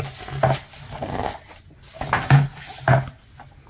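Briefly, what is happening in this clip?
A page of a hardcover picture book being turned and pressed flat by gloved hands.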